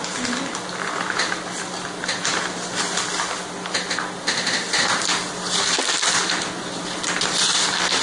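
Paper bag of confectioners' sugar rustling and crinkling in the hands as it is tipped, with powdered sugar pouring into a metal sieve; irregular short crackles, loudest about six seconds in.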